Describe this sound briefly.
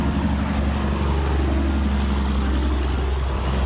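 Semi-truck hauling a dump trailer driving past: a steady deep engine drone with road and tyre noise.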